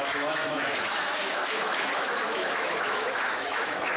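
Audience applauding steadily, with voices talking over the clapping.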